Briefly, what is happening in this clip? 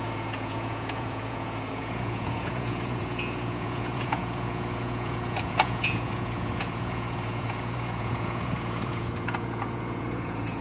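Kubota K008 mini excavator's three-cylinder diesel engine running steadily under hydraulic work, with occasional sharp knocks from the bucket digging and prying at a bush's roots.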